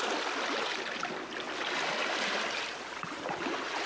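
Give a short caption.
Bow wave of the sail training ship STS Malcolm Miller under sail in light wind, heard from the lee quarter.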